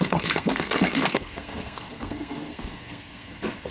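Bottle of thick protein drink shaken hard: about ten quick sloshing strokes over the first second and a half, then still, with a couple of light clicks of the bottle being handled near the end.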